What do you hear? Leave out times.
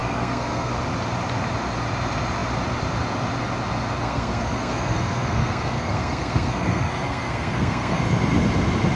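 Steady low rumble of vehicle engines and road traffic, with one sharp click late on.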